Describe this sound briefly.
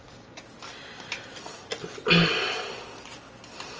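Cardstock pieces being handled and folded along their score lines: quiet papery rustles and small clicks.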